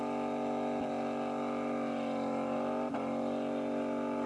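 Car engine held at high revs during a burnout, the rear tyres spinning in place. The pitch holds steady and loud, with two brief dips about a second and about two and a half seconds in.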